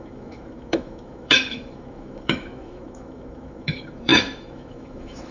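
Metal fork clinking against a dinner plate while a slice of pizza is cut and picked at: five sharp clinks, the loudest near the end.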